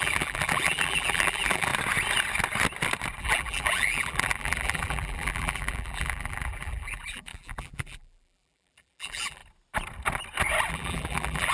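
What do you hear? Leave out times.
Traxxas Bandit RC buggy's brushless electric motor whining, its pitch rising and falling as it speeds up and slows, over the rush and rattle of its tyres on pavement and grass.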